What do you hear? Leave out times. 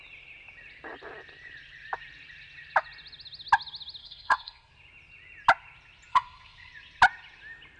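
Songbirds trilling.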